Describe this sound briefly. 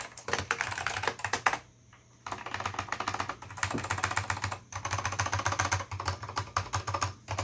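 Fast, continuous typing on an Apple Extended Keyboard II with salmon Alps SKCM switches: a dense stream of key clicks.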